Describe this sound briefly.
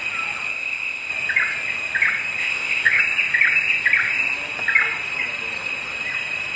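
Steady high-pitched insect trill, cricket-like, with several runs of short, quickly repeated bird chirps over it.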